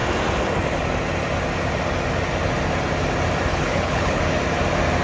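Large diesel tractor engines idling steadily, the nearest being a Case IH Quadtrac 470's six-cylinder diesel, with no revving.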